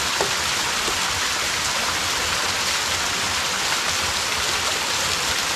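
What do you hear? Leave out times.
Steady rain falling on forest foliage.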